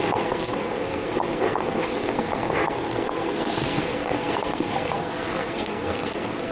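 A corgi licking an empty plate clean, its tongue and nose making faint, irregular clicks and taps on the plate.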